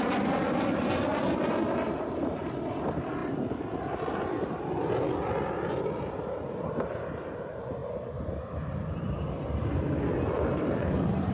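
Military jet flying past overhead, a loud steady engine rush that shifts in pitch as it passes. It fades over the next several seconds, then builds again near the end.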